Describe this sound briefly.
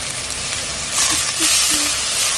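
Red onions in hot oil sizzling in a stainless steel pot as dry white rice is poured in and stirred, toasting the rice in the oil.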